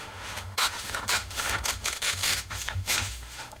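A sheet of book paper being creased down its centre with a bone folder and handled, giving a run of short, crisp rubbing and rustling strokes, a few a second.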